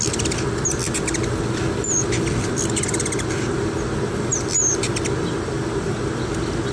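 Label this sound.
hummingbird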